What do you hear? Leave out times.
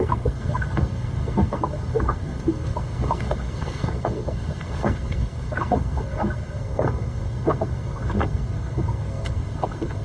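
Water lapping against a small fishing boat's hull: a scatter of soft, irregular taps over a steady low rumble.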